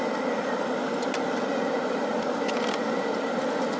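A steady mechanical hum with a thin steady whine, and a few faint clicks, the sharpest about a second in and a small cluster near the end.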